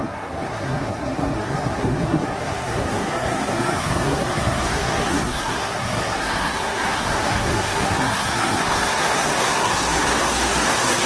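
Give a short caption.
Heavy articulated lorries with diesel engines driving past one after another, their engines and tyres running steadily.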